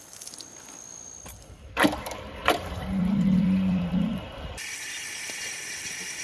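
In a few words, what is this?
running water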